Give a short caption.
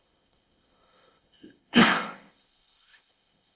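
Pencil drawing lightly on paper in faint short scratchy strokes.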